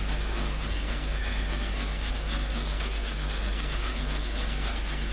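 Toothbrush scrubbing degreaser into a fabric radio dial cloth in quick, even back-and-forth strokes, bristles rasping softly on the weave.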